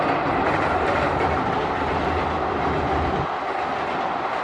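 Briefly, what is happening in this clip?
Passenger coaches of an Indian Railways express behind a WAP-7 electric locomotive running across a steel girder bridge.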